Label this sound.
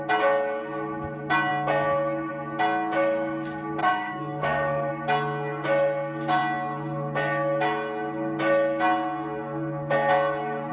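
church bell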